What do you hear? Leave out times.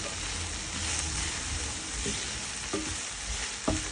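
Chopped onion, bell pepper and spring onion sizzling steadily in oil in a non-stick frying pan while being stirred with a wooden spatula, with a few light taps and scrapes of the spatula on the pan.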